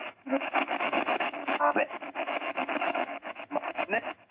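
Spirit box radio sweeping rapidly through stations: choppy bursts of static and clipped scraps of broadcast sound, many a second, with a brief drop just before half a second in. The operator reads the fragments as spirit voices saying "must get Nick".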